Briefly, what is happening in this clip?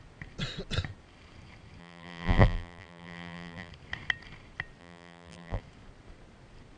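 Handling noise from an ultralight spinning rod and reel right at the camera.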